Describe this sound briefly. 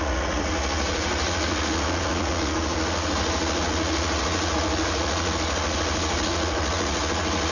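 DL-class diesel-electric locomotive heard from inside its cab as it gets under way.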